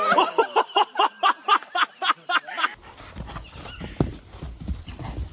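A person laughing hard in quick bursts, about five a second, for about three seconds. After a cut, a horse's hooves thud on soft sand as it moves about.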